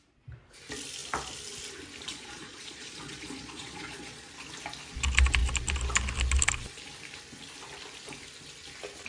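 Bathroom sink faucet running, a steady stream of water splashing into the basin. About halfway through, a short burst of sharp clicks and clatter with a low rumble rises over the running water.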